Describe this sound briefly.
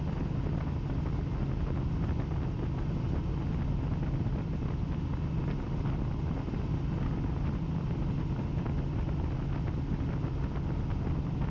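Helicopter in flight, its rotor and engine running with a steady, unchanging drone.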